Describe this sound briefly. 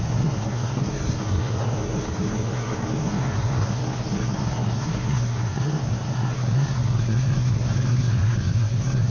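Insects droning steadily at one high pitch over a constant hiss and a low rumbling background.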